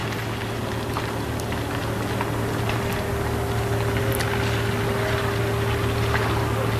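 Steady outdoor background hum: a constant low drone with a faint higher tone held through it, rising slightly in level, with no distinct events.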